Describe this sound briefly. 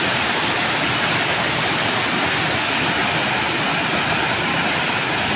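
Waterfall pouring over a rock face into a shallow pool.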